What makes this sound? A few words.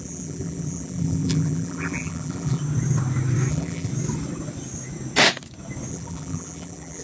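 air rifle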